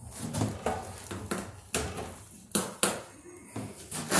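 Rustling and crinkling of Romex cable's paper wrap and plastic sheathing as the wires are pulled and handled, in a series of irregular sharp scrapes, the loudest near the end.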